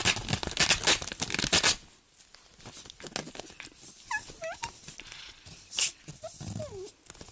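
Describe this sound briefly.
Small puppy growling and mouthing at a hand held close to the microphone.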